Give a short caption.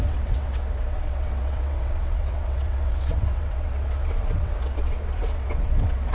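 A person bites into a piece of avocado and arugula toast and chews it, heard close on a lapel microphone. Small crunches from the toasted bread come at irregular moments.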